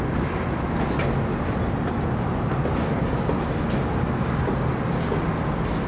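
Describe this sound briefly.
Freight train cars rolling past: a steady rumble of steel wheels on the rails, with a low hum and a few faint squeaks.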